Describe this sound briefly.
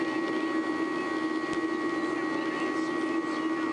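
Boeing 737's CFM56 turbofan engines heard from inside the passenger cabin during the climb after takeoff. A steady drone with a low hum and fainter higher whines, unchanging throughout.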